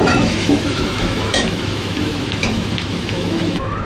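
Onions frying in masala in a steel kadai, sizzling steadily, while a steel spatula stirs them with a few sharp scrapes and clicks against the pan. Near the end the sizzle drops away as the pan is covered with a tawa.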